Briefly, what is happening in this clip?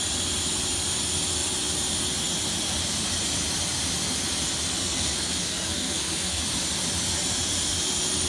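A PVC ceiling-panel extrusion line running.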